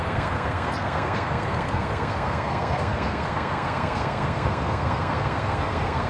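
Steady rumble of city traffic, an even background noise with no distinct events.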